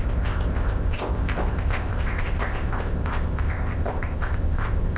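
Audience clapping in a hall, a dense scatter of sharp claps over a steady electrical hum.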